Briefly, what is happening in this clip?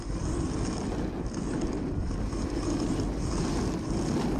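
Arrma Kraton 8S RC truck driving over gravel, heard from on board.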